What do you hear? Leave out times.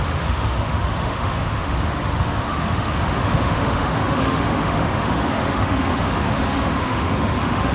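Alstom NS-93 rubber-tyred metro train heard from inside the car while running between stations.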